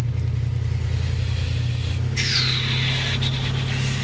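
A steady low mechanical hum, loud throughout, with a brighter higher-pitched noise that sets in about halfway through, dips in pitch at its start and lasts about two seconds.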